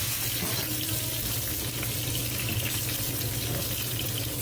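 Chicken thighs sizzling in oil in a frying pan, a steady hiss with a low steady hum underneath.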